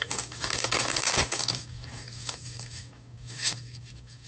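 Trading cards rustling and sliding as they are handled and flipped through, busiest in the first second and a half, then faint with one brief rustle a little past the middle.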